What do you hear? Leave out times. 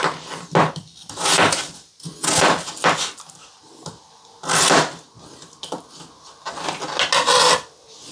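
Kitchen knife roll-cutting a peeled potato into chunks on a plastic cutting board: about a dozen irregularly spaced chops, each a knock of the blade going through the potato onto the board.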